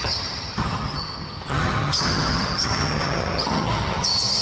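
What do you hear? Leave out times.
Basketball being dribbled on a hardwood gym floor, its bounces irregular as players drive and change pace.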